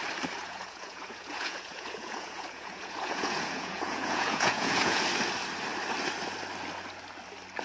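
Water sloshing and splashing as an Asian elephant rolls in shallow river water, a steady wash that swells louder around the middle and cuts out briefly near the end.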